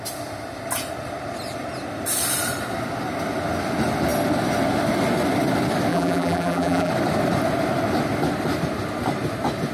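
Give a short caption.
WAP-4 electric locomotive hauling an express passenger train past at a station.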